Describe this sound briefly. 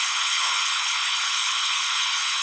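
SoundTraxx Tsunami DCC sound decoder in a Hornby A4 model locomotive, playing through a tiny sugar-cube speaker.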